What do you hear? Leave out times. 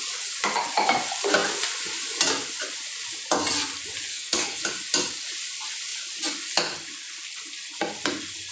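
Tomatoes, onion and garlic sizzling in hot oil in a frying pan while a spatula stirs them, scraping and knocking against the pan in irregular strokes.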